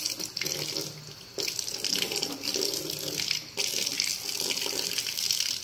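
Kitchen faucet running, a thin stream of water splashing into a stainless-steel sink and over a cat's head. It goes briefly quieter about a second in.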